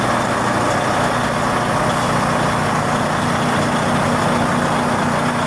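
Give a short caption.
Western Star semi truck's diesel engine running steadily as the truck drives.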